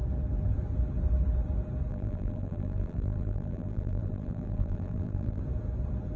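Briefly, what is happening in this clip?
Airliner cabin noise while taxiing after landing: a steady low rumble from the engines at idle and the wheels rolling on the taxiway, with a steady mid-pitched hum over it.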